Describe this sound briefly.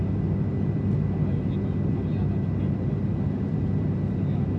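Cabin noise of a turboprop airliner in flight: the engines and propellers make a steady drone with a low hum and a faint thin whine above it.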